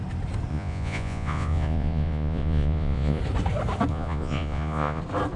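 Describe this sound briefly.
Rustling and scraping as a wire is pushed by hand under a car's floor carpet, with irregular clicks and a few sharper knocks, over a steady low rumble.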